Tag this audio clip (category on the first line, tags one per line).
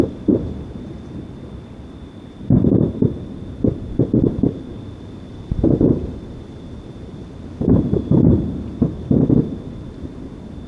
Soundscapes > Other
explosion
soundscape
fireworks